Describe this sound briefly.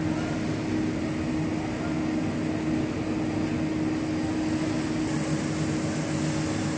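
Chain grate coal-fired boiler plant running: a steady machinery drone with a constant low hum and a hiss.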